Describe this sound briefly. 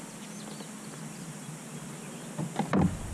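Handling knocks against a plastic sit-on-top fishing kayak.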